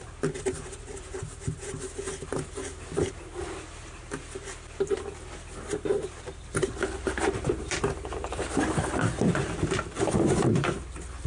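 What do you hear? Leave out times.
Cats pawing and scratching at a cardboard box, with scrapes and taps of claws on the cardboard and paws on a wooden floor.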